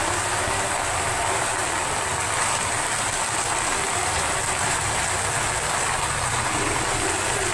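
Onion-tomato masala gravy simmering in butter on a cast-iron dosa tawa, a steady faint sizzle with small scattered pops and spits.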